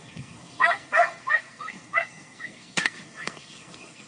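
A dog barking, a quick series of about five short barks that grow weaker, followed about a second later by two sharp clicks half a second apart.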